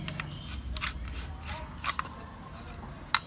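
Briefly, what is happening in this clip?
Small bristle brush scrubbing dust off a DVR circuit board.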